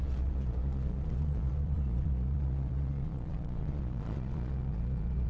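A low, steady droning rumble, a sustained bass drone from the soundtrack, with no distinct drum strikes. A loud chanting voice cuts in near the end.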